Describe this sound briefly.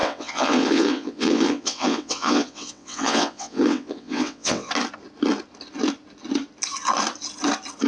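Hard, crunchy ice being bitten and chewed close to the microphone.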